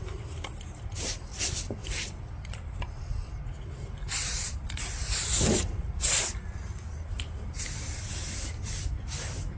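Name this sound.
spray can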